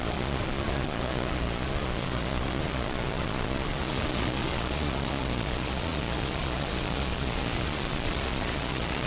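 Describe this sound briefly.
Steady, loud roar of Niagara Falls: an even rush of falling water with no breaks.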